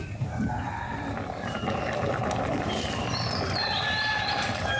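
Birds calling in short chirps and rising and falling whistles, loudest about four seconds in, with a few light clinks of a metal ladle stirring vegetables in a steel kadhai.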